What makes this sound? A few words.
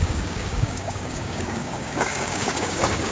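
waves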